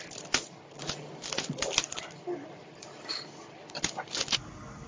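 Gold metallic foil transfer film crinkling and crackling as it is peeled off a UV-printed plate and handled: a run of irregular sharp crackles and rustles that stops about four and a half seconds in.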